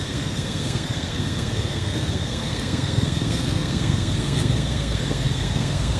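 Outdoor ambience: a steady, high-pitched insect drone over a low rumble that grows a little louder about halfway through.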